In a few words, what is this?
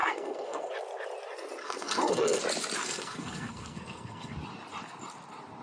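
dog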